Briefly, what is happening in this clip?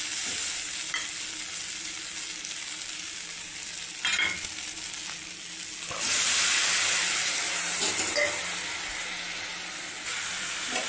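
Chopped onion and tomato frying in a steel wok on a gas burner, a flat steel spatula scraping and clinking against the pan as it is stirred.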